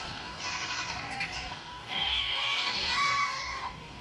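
Goats bleating: a shorter quavering bleat, then a long wavering bleat from about two seconds in that lasts nearly two seconds.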